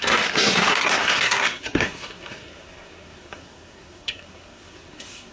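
Paper crinkling and rustling as gift wrapping is handled, for about a second and a half, then a single knock about two seconds in. After that only a faint steady hum and one light tick.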